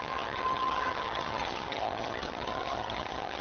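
Badminton rally: court shoes squeaking on the court mat in short drawn-out squeals as the players move, with light footfalls and a sharp racket strike on the shuttlecock about half a second in.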